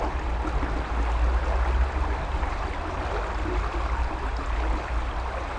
Sound of river Alzette in a concrete canal, near Rue Léon Metz
(Sony PCM D50, Primo EM272)
Canton Esch-sur-Alzette, Lëtzebuerg, 11 May